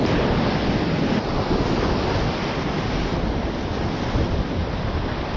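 Whitewater rapids rushing and churning around a kayak, a loud, steady noise heard up close, with wind buffeting the microphone.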